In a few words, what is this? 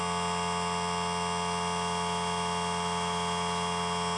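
air compressor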